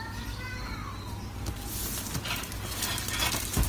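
A taped cardboard parcel being handled on a tiled floor: rubbing and scraping of the box and its plastic packing tape, with one heavy thump near the end as the box is knocked or set down. Faint high-pitched calls sound in the first second or so.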